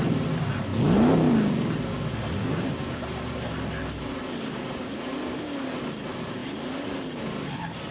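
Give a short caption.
Metal lathe taking a turning cut on a steel workpiece with a carbide-insert tool.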